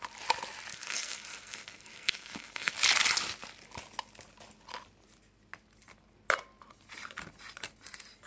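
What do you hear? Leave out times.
Plastic wrapping crinkling and tearing as it is cut and pulled off an aerosol spray can by hand. There are loud bursts of rustling for the first two-thirds.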